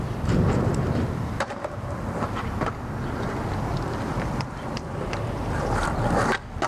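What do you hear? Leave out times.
Skateboard wheels rolling over rough concrete, swelling and fading, with several sharp clacks of the board hitting the ground. The sound breaks off abruptly a few times where the clips change.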